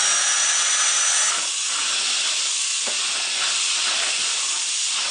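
Wollmer D707 Sapphire cordless stick vacuum running with its floor brush pushed over a laminate floor: a steady rushing hiss with a high whine that steps up in pitch about one and a half seconds in.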